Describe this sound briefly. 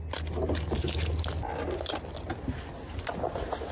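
Small metal fishing tackle (a jig and snap on the line) clicking and clinking as it is handled.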